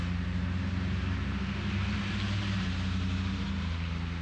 Cock o' the North Road Races ... Oliver's Mount ... Ultra lightweight / Lightweight motorbike practice ...
Scarborough, UK, 24 June 2017, 09:30